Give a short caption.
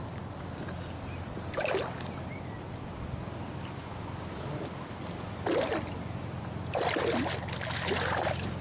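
Wind buffeting the microphone, a steady low rumble.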